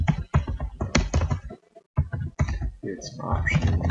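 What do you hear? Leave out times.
Computer keyboard being typed on in quick runs of keystrokes, with short pauses between the runs.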